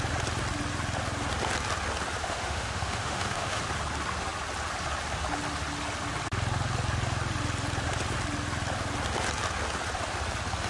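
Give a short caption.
Steady rush of running, swirling water.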